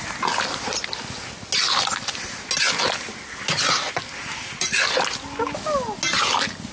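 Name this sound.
cooking pan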